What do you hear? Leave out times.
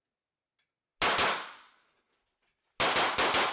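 Rapid pistol fire from an STI Matchmaster open-class competition pistol, in strings of shots mostly fired as quick pairs.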